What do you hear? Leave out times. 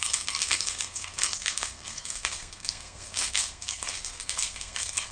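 Crinkly plastic wrapper being handled and crumpled: a continuous run of irregular crackles and rustles.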